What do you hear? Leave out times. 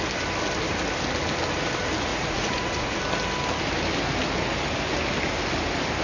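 Heavy rain pouring steadily onto pavement, roofs and parked vehicles: a dense, even hiss.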